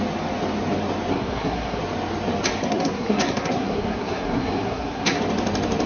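Pulsed laser welder firing on steel: single sharp clicks about two and a half and three and a half seconds in, then from about five seconds a rapid, even train of clicks as the foot pedal is held for continuous pulsing. Under it runs the steady hum of the machine's air and water cooling.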